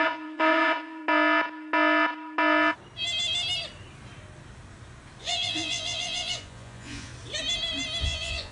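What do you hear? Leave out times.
Mobile phone ringing. First comes a run of five short evenly spaced beeps.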